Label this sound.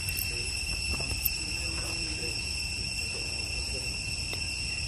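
insects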